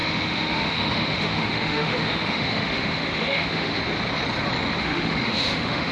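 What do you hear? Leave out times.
Dump truck engine running close by, a steady rumble throughout.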